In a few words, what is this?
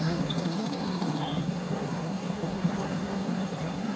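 bird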